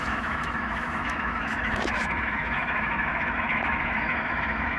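ScaleTrains ES44 model locomotive's LokSound decoder playing its GE GEVO diesel prime-mover sound through the model's small speaker, running steadily with no change in pitch.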